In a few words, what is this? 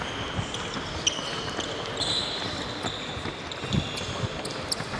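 footsteps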